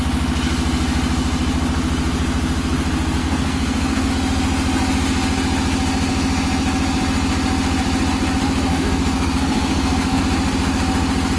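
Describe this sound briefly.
Sawmill band saw running steadily while a small teak board is fed through and ripped lengthwise.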